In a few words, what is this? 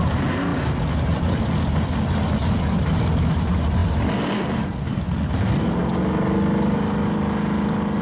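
race car engine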